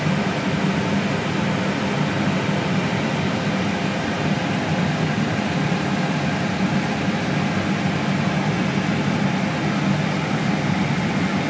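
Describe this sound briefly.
Steady cockpit air and fan noise of a parked Airbus A319: a constant low hum under an even hiss, with no change throughout.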